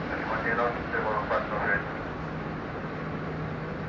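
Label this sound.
jet engine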